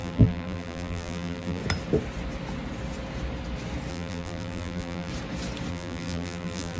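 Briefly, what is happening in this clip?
Cloth wiping and rubbing over the metal slide of a field-stripped Smith & Wesson M&P Shield Plus 9mm pistol during cleaning: soft scratchy strokes.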